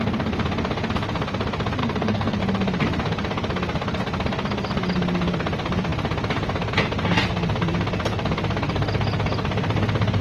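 Light truck's engine idling steadily with a fast, even clatter. A few short thuds in the second half as oil palm fruit bunches are thrown into the truck bed.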